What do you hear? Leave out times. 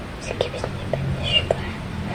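Soft whispering with a few faint small clicks.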